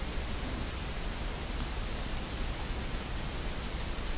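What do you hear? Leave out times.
Steady hiss throughout.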